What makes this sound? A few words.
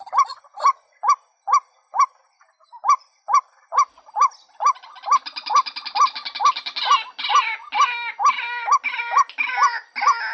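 waterhen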